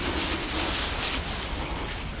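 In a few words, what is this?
rustling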